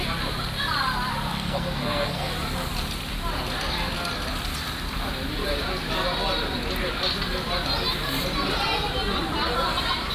大福村, Hsiao Liouciou Island - Next to the fishing port
Next to the fishing port
Liouciou Township, Pingtung County, Taiwan, 1 November 2014